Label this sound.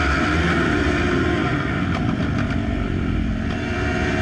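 motorcycle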